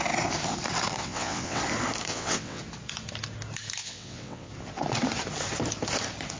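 Utility knife slitting the packing tape on a cardboard shipping box, then the cardboard flaps folded open and crumpled kraft packing paper rustling: scratchy crackling with many sharp clicks. A brief, louder falling pitched sound comes right at the end.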